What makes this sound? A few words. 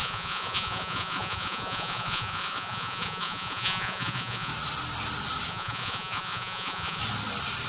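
hiss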